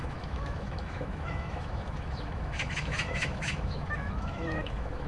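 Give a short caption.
Oriental magpie giving its harsh chattering call.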